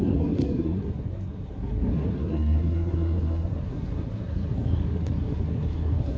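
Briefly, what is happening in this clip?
2011 Peterbilt semi truck's diesel engine heard from inside the cab, running steadily under load while driving.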